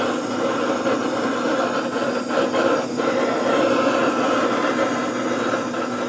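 Handheld propane torch burning with a steady hiss as its flame lights wood chips to make extra smoke, with a steady hum underneath.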